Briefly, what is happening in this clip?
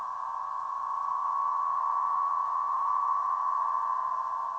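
A 104-inch Aeolian wind harp's strings sounding in the wind: a high, ringing drone of several close tones around one pitch.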